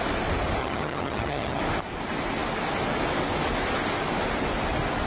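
Swollen floodwater rushing through a river channel: a steady, even rush of water noise, dropping briefly about two seconds in.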